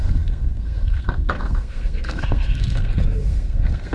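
Wind buffeting the microphone as a steady low rumble, with a few sharp knocks and one heavy thump near the end.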